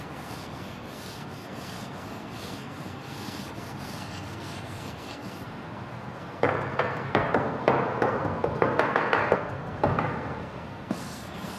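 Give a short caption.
A duster rubbing on a classroom board.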